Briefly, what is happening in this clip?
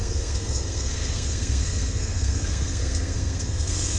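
Diesel locomotives and a train in a rail yard: a steady low rumble.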